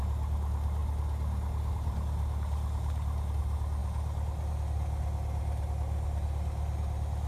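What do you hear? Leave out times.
Piper Warrior's four-cylinder Lycoming engine and propeller running steadily on the ground, heard inside the cabin as an even low drone.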